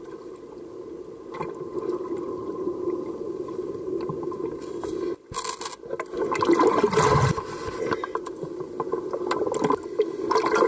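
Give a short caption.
Ocean surf sloshing and splashing around a water-level camera in heavy shorebreak.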